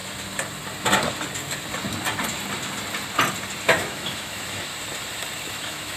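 Old Hitachi crawler excavator's diesel engine running steadily as it climbs its steel tracks onto a lowboy trailer, with sharp metallic clanks about a second in and twice near four seconds as steel strikes the trailer.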